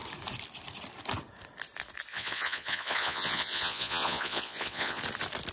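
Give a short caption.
Foil wrapper of a 1991 Pro Set Platinum football card pack being torn open and crinkled by hand.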